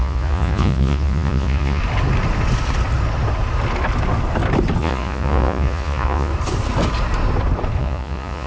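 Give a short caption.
Wind rushing over the microphone of a bike-mounted action camera during an electric mountain bike ride on a dirt trail, with scattered knocks and rattles from the bike over bumps.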